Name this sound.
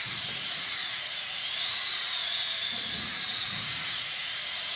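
RC car motor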